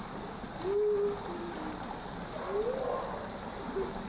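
Steady splashing hiss of fountain spouts pouring into a swimming pool. Over it come two short wordless vocal sounds: one about a second in, the loudest moment, and a rising one near three seconds.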